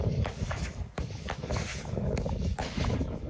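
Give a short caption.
Fireworks bursting in rapid, irregular succession.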